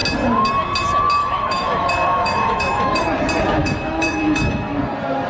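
Trolley bell rung rapidly in a steady run of clangs, about three strikes a second, that stops about four and a half seconds in.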